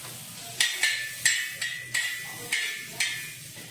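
Metal spoon knocking and scraping on a hot flat iron tawa, spreading melting butter: about seven sharp, bright clinks in quick succession, each fading fast.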